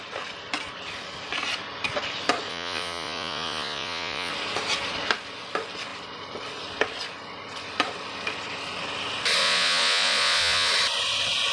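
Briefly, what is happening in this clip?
A steel spatula stirring and scraping thick onion-tomato masala as it fries in oil in a steel pan, under a steady sizzle; the masala is being cooked until the oil separates.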